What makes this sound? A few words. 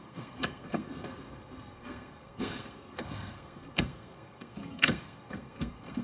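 graphics card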